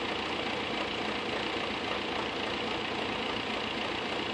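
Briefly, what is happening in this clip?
Tractor engine held at raised revs, running steadily and evenly.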